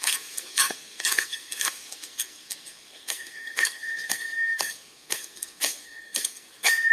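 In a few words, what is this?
hoe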